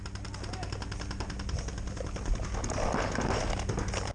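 Paintball markers firing rapidly across the field, a fast even rattle of shots, with a short burst of louder, closer shots near the end.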